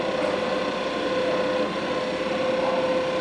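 Model mixers' small motor and right-angle gear drive running steadily, a hum with a steady whine over a hiss of churning noise.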